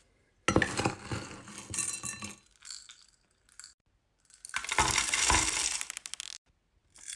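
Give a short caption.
Hard wax beads and discs poured into an electric wax warmer's metal pot, clattering like dropped coins.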